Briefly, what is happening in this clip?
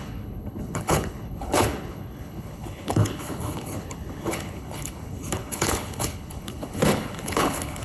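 Cardboard shipping box being opened by hand: packing tape and cardboard tearing and crinkling in irregular bursts, with knocks as the box is handled.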